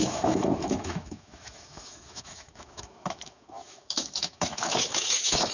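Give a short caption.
Handling noise of a camera being moved and set in place.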